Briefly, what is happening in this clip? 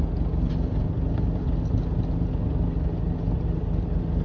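Boat motor running steadily as a small fishing skiff cruises, a low even rumble.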